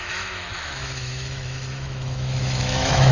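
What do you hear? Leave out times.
Old cars' engines running and revving on an ice track.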